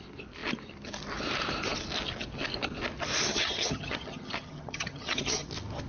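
Close-up mouth sounds of chewing a mouthful of sea grapes (latok): many small, crisp, wet clicks and crackles as the little beads are bitten and burst.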